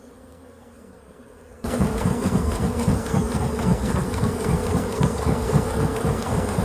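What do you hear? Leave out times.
Honey bees buzzing around an open hive box as they are smoked.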